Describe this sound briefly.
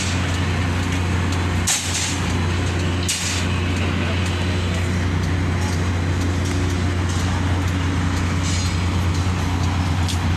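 Construction-site noise: a steady low engine hum from heavy machinery, with short knocks and hisses now and then.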